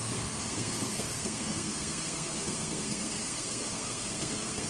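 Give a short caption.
Rice milling plant machinery running: a steady low hum with a faint whine and a hiss over it.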